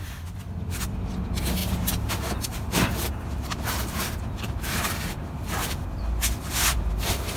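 NovaKool compact refrigerator being pulled and slid out of its cabinet: irregular scraping and rubbing strokes over a low rumble, with a sharp knock about three seconds in.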